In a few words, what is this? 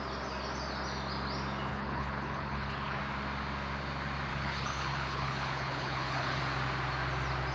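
ambient noise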